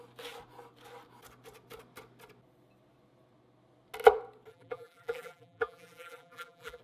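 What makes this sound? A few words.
knife chopping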